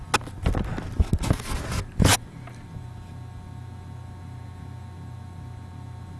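Handling noise from a tin of dip tobacco being moved: a run of knocks and scrapes for about two seconds, ending in one sharp knock about two seconds in. A steady low hum runs underneath and is all that is left afterwards.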